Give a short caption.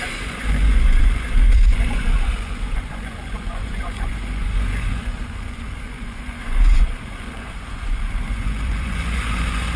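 Car wash running: a low machinery rumble with surges of rushing water spray.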